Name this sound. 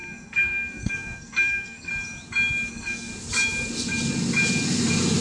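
train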